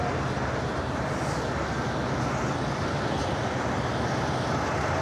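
A large engine running steadily with a low, even hum, under a wash of traffic noise.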